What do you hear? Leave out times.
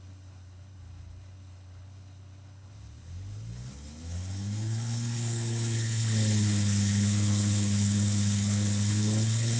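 Mountune-built Ford 2.3L EcoBoost turbocharged four-cylinder running on an engine dyno.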